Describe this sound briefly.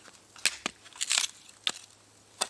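Split firewood being handled and laid at a campfire: irregular sharp knocks, snaps and crunches, some in quick clusters.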